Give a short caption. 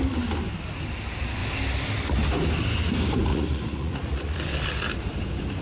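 Rear-loading garbage truck's diesel engine idling.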